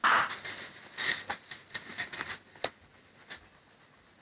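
Green crayon scratching and tapping lightly on drawing paper as a tree's crown is coloured in, with a brief louder rustle about a quarter of a second in and scattered small clicks; the last second or so is nearly quiet.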